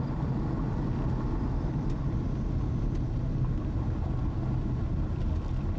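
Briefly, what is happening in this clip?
A car driving at road speed: a steady rumble of engine and tyre noise.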